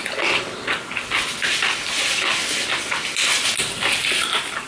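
Close-miked chewing of a mouthful of coleslaw: wet mouth clicks and smacks coming irregularly, with a sharper click about three and a half seconds in.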